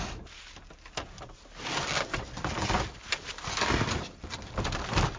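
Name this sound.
snowmobile engine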